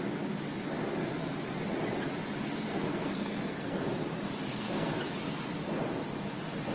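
Steady din of a polishing machine running in a metal-finishing workshop: an even mechanical rush with a low hum underneath, unbroken throughout.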